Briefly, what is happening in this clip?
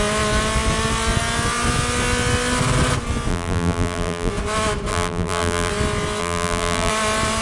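In-car sound of a Mazda MX-5 race car's four-cylinder engine running hard near its rev limit, its pitch dropping under braking and downshifts and climbing again as it accelerates, several times over. Wind and road noise run underneath.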